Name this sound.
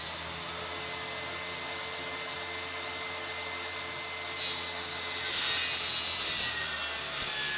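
table saw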